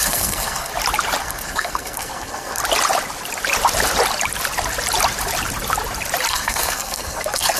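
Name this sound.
water lapping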